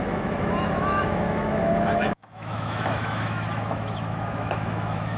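Voices calling over a steady motor hum, broken off abruptly about two seconds in. Then the steady low drone of a river ferry's engine under way, with a few short high sounds over it.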